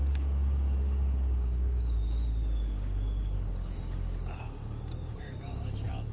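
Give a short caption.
Mazda Miata's four-cylinder engine heard from inside the open cockpit during an autocross run.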